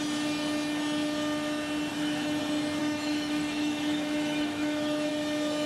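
Spindle of a 9 kW CNC woodworking router running steadily: a constant hum at one pitch with fainter overtones, over a steady rushing noise.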